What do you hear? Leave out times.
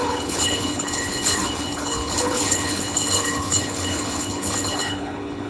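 Crisp fried rice kurkure being stirred and tossed with spice mix in a bowl: a continuous rattle of many small clicks and crunches, over a steady background hum.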